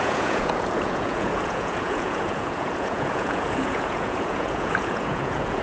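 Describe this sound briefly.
Mountain stream water rushing steadily.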